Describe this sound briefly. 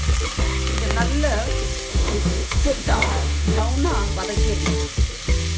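Chopped onions and curry leaves sizzling in hot oil in a stainless steel pot, stirred and scraped with a metal slotted spoon.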